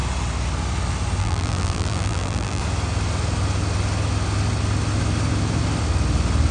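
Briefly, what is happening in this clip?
Outdoor air-conditioning condensing unit running: the compressor and condenser fan give a steady low hum.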